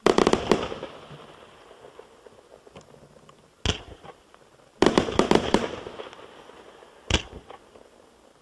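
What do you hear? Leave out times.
30 mm fan-firing firework battery going off.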